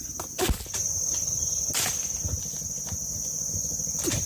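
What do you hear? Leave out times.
Insects droning steadily at a high pitch, with irregular knocks and clicks of something being handled.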